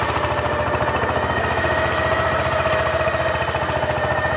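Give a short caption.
Single-cylinder diesel engine of a two-wheel power tiller running steadily under load while it tills. It makes a rapid, even clatter with a steady high whine over it.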